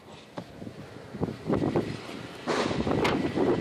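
Knocks and rustling from a handheld phone being moved about inside a minivan, then, from near the three-second mark, wind blowing on the microphone.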